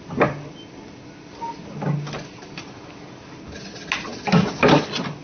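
Scattered knocks and clanks of metal parts being handled at a bench vise as a plate is clamped and released, loudest about four and a half seconds in, with a sharp click near the end.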